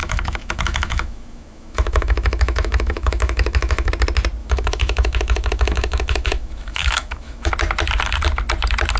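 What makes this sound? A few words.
mechanical keyboard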